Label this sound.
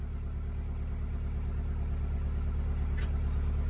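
boat engine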